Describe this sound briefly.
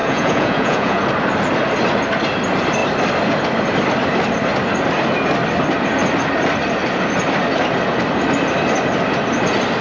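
British Rail Class 56 diesel locomotive passing close below with a coal train.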